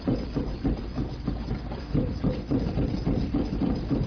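A whisk stirring a dry flour and cocoa powder mix in a mixing bowl: a quick, even run of light taps and scrapes, about three or four a second.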